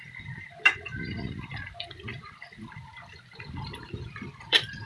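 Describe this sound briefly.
Spatula stirring and turning chunks of duck and potato in a thick masala in a metal kadai: wet squelching and scraping with scattered clicks and knocks against the pan, over a low rumble. The meat is being fried down in its spices.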